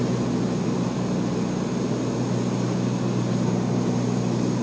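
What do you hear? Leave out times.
Cabin noise of a propeller aircraft in flight: the engines and spinning propeller make a steady hum with a hiss of airflow, unchanging throughout.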